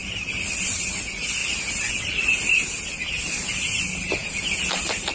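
A flock of eight-day-old broiler chicks peeping together in a steady high chorus, with a few sharper, louder chirps standing out about four and a half seconds in.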